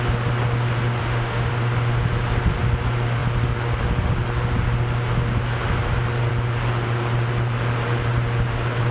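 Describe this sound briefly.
Drone propellers spinning steadily: a constant low hum with fainter higher tones above it, over a rushing wind noise with a flickering low rumble.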